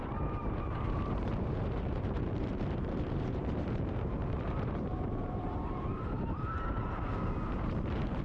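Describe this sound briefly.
Wind blasting the onboard camera microphone over the rumble of the Iron Gwazi coaster train running at speed on its Rocky Mountain Construction steel track. Riders scream several times along the way.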